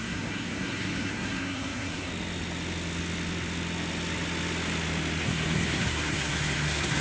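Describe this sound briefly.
Ultralight airplane's propeller engine running at low taxi power, growing steadily louder as the plane rolls closer.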